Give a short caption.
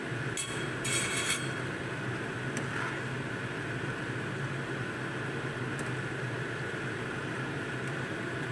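Long beans deep-frying in a wok of hot oil, a steady sizzling hiss.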